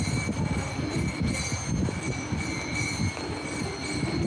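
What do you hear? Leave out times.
Kirtan with small hand cymbals (kartals) ringing steadily over a murmur of voices and low thuds.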